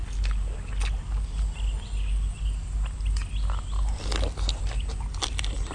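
Close-up chewing and lip-smacking of a person eating rice and curry by hand, with scattered short wet clicks, over a steady low rumble.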